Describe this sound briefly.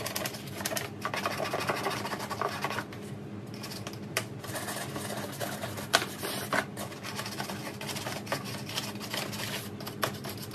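Toothbrush scrubbing a plastic tackle-box tray.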